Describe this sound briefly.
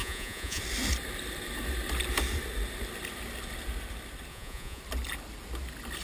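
Oars being worked on a rowing boat in the Venetian standing style: a few sharp knocks from the oars and water sounds from the strokes, over an uneven low rumble.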